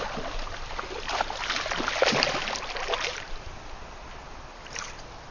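Irregular water splashing and gurgling around a hooked bass being fought beside a bass boat, with scattered small clicks. Near the end the fish is swung out of the water.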